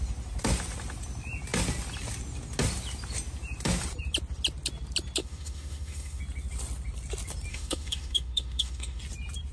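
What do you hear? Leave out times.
Bamboo being chopped.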